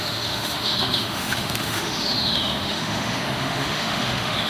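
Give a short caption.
Steady background hum of distant city traffic, with small birds singing in rapid trills and a few falling chirps.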